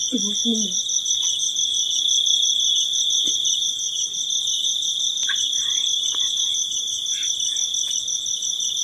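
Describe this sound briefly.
Crickets chirring in a steady, continuous night chorus, a shrill fast-pulsing trill at two high pitches.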